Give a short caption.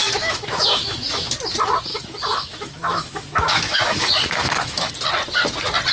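Chukar partridges calling in a continuous chatter of short, rapidly repeated notes, with a few wing flaps as a bird flutters up.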